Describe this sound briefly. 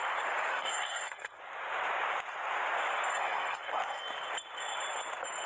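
Leaves and stems rustling and brushing as a person pushes on foot through dense undergrowth. A few sharp snaps and knocks of twigs or the rod are scattered through it.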